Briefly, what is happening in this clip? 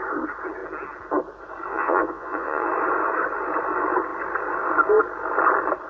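Yaesu transceiver's speaker receiving the 27 MHz CB band as it is tuned across frequencies: narrow, tinny hiss and static with distorted voices of distant stations coming and going. The band is open with strong long-distance propagation.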